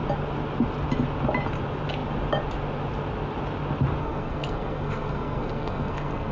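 Eating sounds from fried chicken being torn apart by hand over a plate: scattered small clicks and clinks, the sharpest about two and a half seconds in, over a steady low hum.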